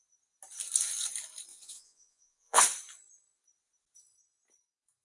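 Plastic tarpaulin rustling and crinkling as it is pulled and adjusted over a pole-frame roof. There is a longer rustle, then a sharper one about two and a half seconds in, over faint steady insect chirring.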